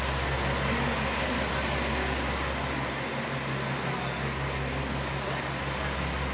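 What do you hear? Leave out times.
A vehicle engine idling with a steady low hum over a constant background rumble.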